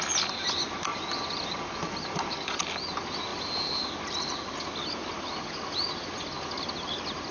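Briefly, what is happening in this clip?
Songbirds chirping and twittering in short high calls throughout, over a faint steady outdoor hiss.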